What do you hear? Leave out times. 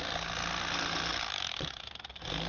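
Electric fillet knife running with a steady buzz as it cuts a crappie fillet.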